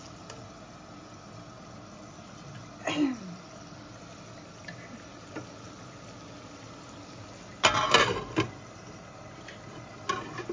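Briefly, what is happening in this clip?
Spice masala of onion, ginger-garlic and ground spices simmering in oil in a steel karahi, a low steady bubbling. It is broken by several sharp clinks and knocks of the spatula, glass lid and pans.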